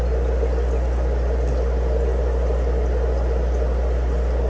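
Aquarium filtration in a fish room running steadily: a constant low hum with water bubbling through the tanks' air-driven filters.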